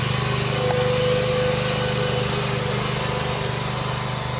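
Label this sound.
lawn mower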